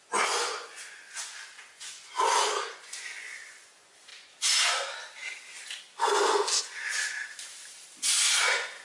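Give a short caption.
A man breathing hard under the strain of a kettlebell complex.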